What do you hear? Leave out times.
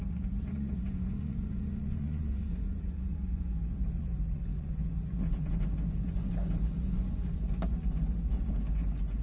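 Car engine and tyre rumble heard from inside the cabin while driving over brick-paved streets, the engine note rising and falling as the car speeds up and slows down.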